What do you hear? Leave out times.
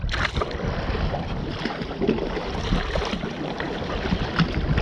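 A sit-on-top kayak being paddled: water splashes irregularly and sloshes around the plastic hull.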